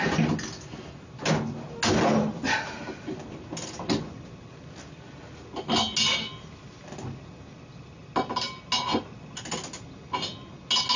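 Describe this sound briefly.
Irregular knocks, clatters and light metallic clinks of parts and tools being handled, with no steady rhythm.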